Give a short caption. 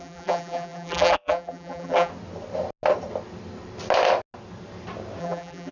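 Light knocks and scrapes of a hamster dragging a bone-shaped dog biscuit out of a cardboard box and across a wooden floor.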